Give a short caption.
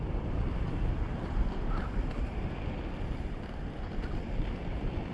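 Wind buffeting a GoPro Hero3's microphone at downhill skating speed, a dense rumbling rush that swells and eases in gusts, mixed with the roll of a Stereo Vinyl Cruiser skateboard's wheels on asphalt.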